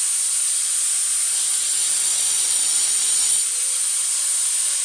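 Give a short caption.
Electric angle grinder grinding, loud and hissy, its motor pitch dipping and recovering as the disc bites.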